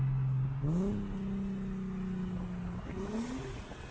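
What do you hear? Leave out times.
An Infiniti G37x sedan's 3.7-litre V6 with ISR test pipes and a custom single-exit exhaust, accelerating on rolls. The engine note climbs in pitch and falls back again several times, with steadier running in between.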